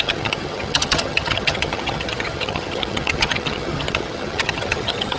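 Typing on a computer keyboard: a run of quick, irregular key clicks as a sentence is typed.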